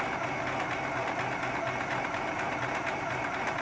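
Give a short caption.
Compact electric sewing machine stitching fabric.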